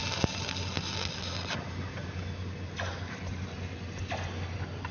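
Stick-welding arc crackling as a capping pass is run on a flat steel plate, cutting off a little under two seconds in as the arc is broken at the end of the run. A steady low hum carries on after it, with a few faint ticks.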